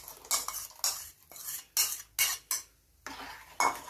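Steel spoon scraping and clinking against a plastic bowl and an aluminium pan as a thick powder-and-milk paste is scraped into hot milk and stirred in: a series of sharp clicks about every half second.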